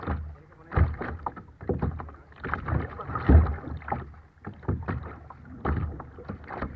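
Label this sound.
water splashing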